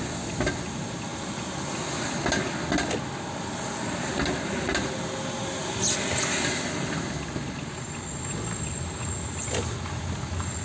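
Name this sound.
car horn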